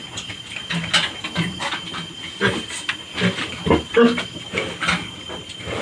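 A nursing sow and her newborn piglets grunting and squeaking in short, irregular calls, the loudest about four seconds in.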